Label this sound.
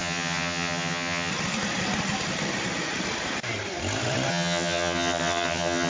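chainsaw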